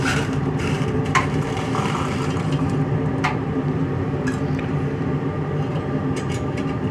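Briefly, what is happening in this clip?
Light taps and clinks as small items are set down on a stainless-steel flask cradle.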